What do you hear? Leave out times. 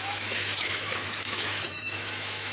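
Vertical form-fill-seal packaging machine running, filling and sealing popcorn pouches. It makes a steady, dense mechanical clatter of small rattles and clicks over a low hum.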